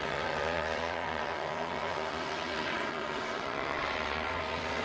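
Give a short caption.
Paramotor engine and propeller running loudly and steadily.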